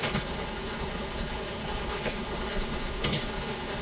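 Two faint computer mouse clicks about three seconds apart, over near silence.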